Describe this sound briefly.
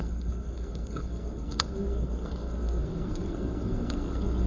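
Cats chewing fish, with a few sharp crunches.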